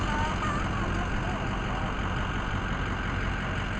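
Steady running noise of a motor vehicle driving along, a low drone under an even hiss, with a few faint short chirps in the first second or so.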